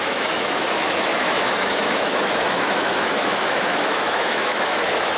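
Steady rushing hiss as a G-gauge model steam locomotive runs along the track close by.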